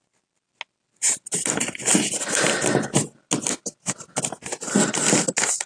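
A sheet of origami paper being folded and creased by hand: a quick run of short crinkles, rustles and scrapes, starting about a second in.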